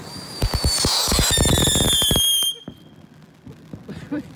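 Novelty firework tractor fountain burning with a shrill whistle that falls slightly in pitch, mixed with rapid crackling. It stops abruptly a little under three seconds in, and only a much fainter sound follows.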